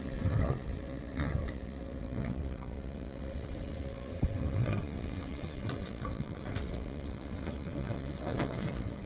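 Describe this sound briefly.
Kobelco SK140 hydraulic excavator's diesel engine running under load while digging rock, a steady hum with irregular clanks and knocks of the bucket against stone.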